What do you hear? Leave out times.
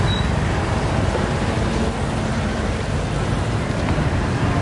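Steady road traffic noise: the engines of passing vehicles make a continuous rumble with a shifting low hum.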